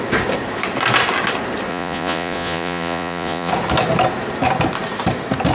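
Plastic drink bottles taped into a measuring device, handled and turned: a few light knocks and crinkles over a steady background hiss.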